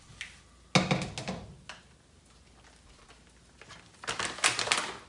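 Plastic frozen-food bag being handled: a sharp rustle about a second in, then dense crinkling of the plastic building up near the end.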